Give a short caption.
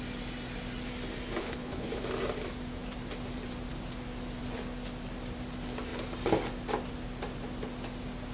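Light, irregular clicks and taps of a Yokomo nanoQLO micro rock crawler's wheels and plastic chassis on a recycled-paper nanoRock plate as it crawls over the bumps.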